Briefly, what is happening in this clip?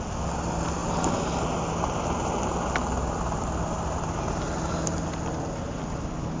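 East German army (NVA) green smoke grenade burning, with a steady rushing hiss as it pours out smoke.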